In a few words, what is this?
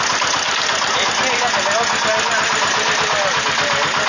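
motor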